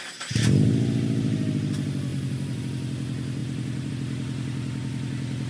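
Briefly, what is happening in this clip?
2010 Subaru WRX STI's turbocharged 2.5-litre flat-four is started with the stock unequal-length headers and a Kakimoto Regu 06R exhaust. After a click, the starter cranks briefly, the engine catches with a rev flare.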